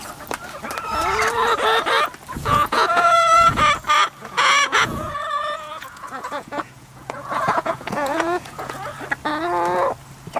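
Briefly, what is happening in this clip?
A flock of backyard hens clucking and squawking as they crowd round a hand offering treats, with a rooster crowing among them.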